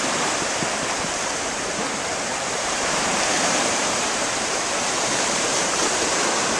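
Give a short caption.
Small waves breaking and washing up at the water's edge, a steady hiss.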